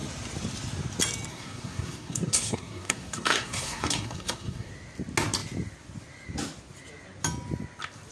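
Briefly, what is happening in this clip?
Irregular clicks, taps and light knocks of an air conditioner outdoor-unit circuit board and its wires being handled and moved on a workbench.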